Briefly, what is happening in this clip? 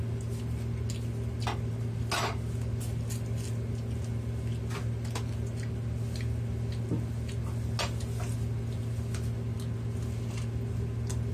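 Eating sounds over a steady low electrical hum: scattered clicks and clinks of spoons on bowls, with a few short slurps of soup.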